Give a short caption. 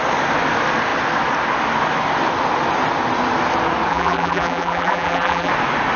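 Steady highway traffic noise from passing cars.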